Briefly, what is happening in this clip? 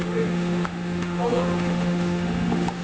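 Young students' voices chattering in a gymnasium over a steady low hum, with a few sharp clicks of ping-pong play scattered through.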